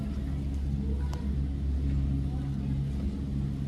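Gondola lift station machinery running, a steady low drone and hum, as a cabin moves slowly through the station. A single sharp click about a second in.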